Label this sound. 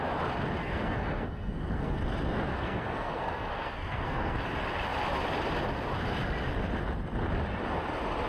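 skiing wind noise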